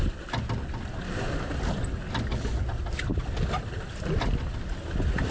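Wind buffeting the microphone over a steady low rumble of wind and water around a small boat at sea, with a few scattered light knocks and clicks on deck.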